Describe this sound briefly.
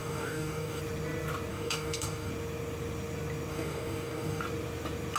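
Steady hum of a propane gas burner, with a few sharp metallic clicks of steel tongs.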